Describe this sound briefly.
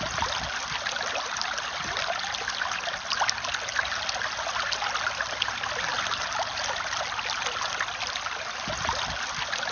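Aquarium water trickling and bubbling steadily, with a fine crackle of small bubbles, as from a tank filter or aeration.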